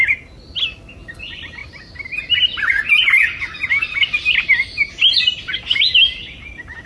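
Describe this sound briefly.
A black-crested bulbul singing in repeated bursts of quick, broken notes, phrase after phrase with short pauses between.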